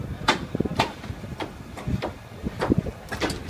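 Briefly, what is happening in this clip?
Irregular knocks and clanks from a concrete pour, a crane-hung concrete bucket discharging into a steel column form.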